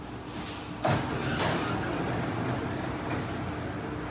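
Sliding passenger doors of a Kawasaki–CRRC Qingdao Sifang CT251 metro train opening at a station stop: a sudden clunk about a second in, then the doors running open over a steady hum.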